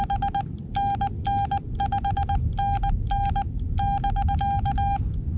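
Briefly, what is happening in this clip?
Morse code (CW) tones from a Xiegu X6100 transceiver.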